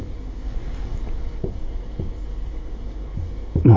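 Marker pen writing on a whiteboard: quiet, scattered strokes and rubs as letters are written.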